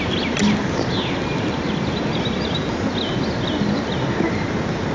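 Small birds chirping in short calls over a steady hiss, with one sharp click about half a second in.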